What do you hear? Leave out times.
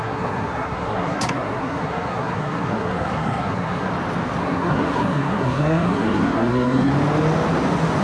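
Street traffic noise as a tram rolls in along the rails and pulls up at a stop.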